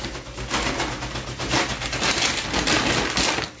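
Dry shoestring potato sticks crackling and rustling as they are shaken out of a plastic bag and spread by hand, a dense run of tiny crisp clicks.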